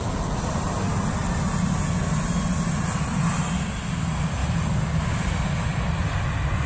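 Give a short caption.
Twin jet engines of a Citilink Airbus A320-family airliner on the runway, a steady roar with a deep rumble.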